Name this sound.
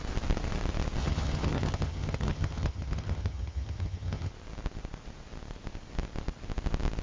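crowd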